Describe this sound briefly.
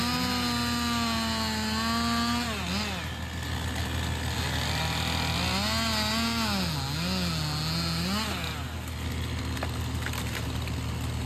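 Stihl chainsaw cutting felled maple limbs and trunk, held at full throttle through three long cuts with short revs up and down between them. A grapple truck's diesel engine idles steadily underneath.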